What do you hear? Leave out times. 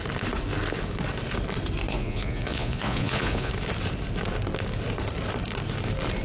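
Block of dyed, reformed gym chalk being crushed and crumbled, giving irregular crunching with sharp snaps now and then.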